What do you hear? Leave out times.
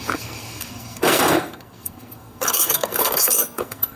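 Small loose metal parts clinking and rattling against each other in a plastic parts bin as they are rummaged through by hand, in a few short bursts with bright ringing clinks.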